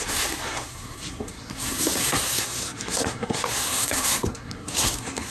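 Handling noise from a diamond painting canvas and its release paper being lifted and held: a faint rustle with a handful of short, sharp taps and clicks.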